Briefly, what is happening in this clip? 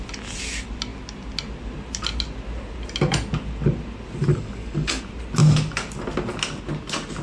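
Laser handle's cable connector being fitted into the back panel of a portable laser machine: a string of irregular plastic and metal clicks and knocks with some rustling.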